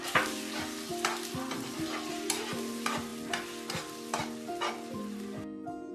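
Beaten eggs sizzling in a hot oiled nonstick frying pan while a fork stirs and scrambles them, its tines clicking against the pan about every half second. The sizzle cuts off suddenly near the end.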